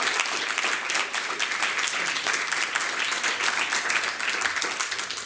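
Audience applauding: many hands clapping together, dying away near the end.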